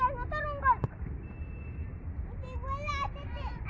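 Young children's high-pitched voices calling out in two short bursts, over a steady low rumble; a single sharp knock comes about a second in.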